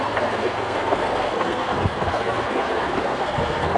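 Swift, rain-swollen stream current flowing steadily through a stone-arched culvert.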